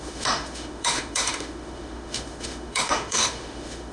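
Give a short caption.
A utensil knocking and clinking against a bowl at irregular intervals while coleslaw is stirred and mixed.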